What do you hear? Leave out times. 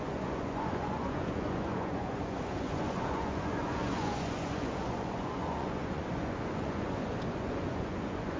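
Mountain wind blowing steadily.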